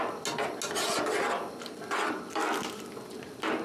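Metal spoon stirring thickened rice pudding in a saucepan, a series of irregular scraping strokes against the pot.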